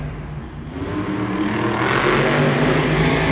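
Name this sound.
monster truck engine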